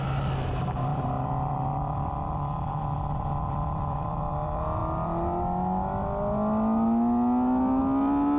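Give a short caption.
MotoGP racing motorcycle engine heard from on board at full racing speed. The engine note climbs hard under acceleration.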